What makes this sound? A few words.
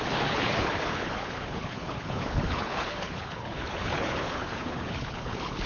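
waves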